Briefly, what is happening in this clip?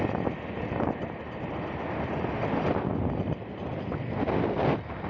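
Wind rushing over the microphone on a moving motorcycle, mixed with the bike's engine and road noise.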